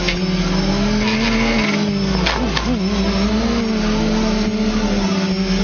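Quadcopter's Suppo 2212/13 brushless motors and propellers whining steadily, heard from the onboard camera, the pitch wavering and briefly dipping and swooping about halfway through.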